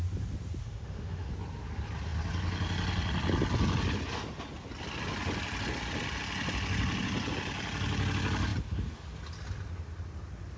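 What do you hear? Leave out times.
Square-body Chevrolet pickup's engine revving in repeated surges, rising and falling, as the truck struggles through deep mud in a creek crossing and bogs down.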